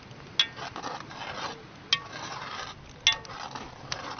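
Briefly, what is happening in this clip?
Stirring in a steaming cooking pot.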